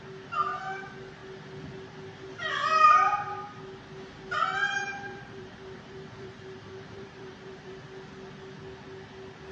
Soundscapes > Indoors
Cat In Heat
I have a female cat that in heat. She meow loudly in my home. I record it using my phone.
animals, cat, meow